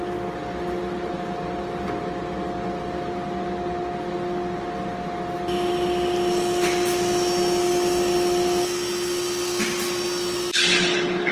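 Woodshop machinery running: a steady motor hum with a fixed whine, joined about five and a half seconds in by a harsher hiss as a plywood panel is fed through a table saw with a dust-extraction hose. There is a short loud burst about ten and a half seconds in.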